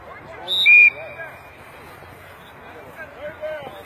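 A short, loud blast of a referee's whistle about a second in, marking the end of a play, over scattered voices of players and onlookers.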